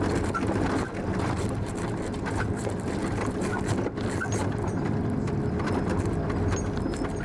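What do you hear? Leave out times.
Military patrol vehicle's engine running steadily as it drives, heard from the open gun turret, with a steady whine over a low hum.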